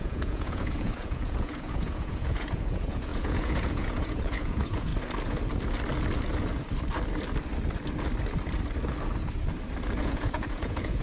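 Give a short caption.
Mountain bike descending a dirt singletrack at speed: wind buffeting the action-camera microphone, tyres rolling over dirt and leaves, and the bike rattling and clicking over bumps.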